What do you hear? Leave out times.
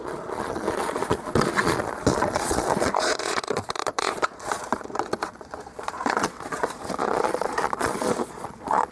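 Stiff product packaging being handled and worked open by hand, giving irregular clicks, crackles and scrapes.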